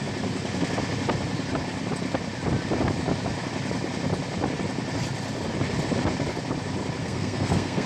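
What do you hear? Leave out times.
A passenger train running at speed, heard from an open coach doorway: a steady rumble and rush of wheels on rail and wind, with scattered irregular clicks from the track.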